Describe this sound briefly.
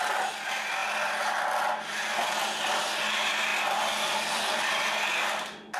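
Radio Shack Wheelie Bug toy car's small electric motor running and its plastic wheels rolling on a laminate floor, cutting out briefly several times as it stops and starts.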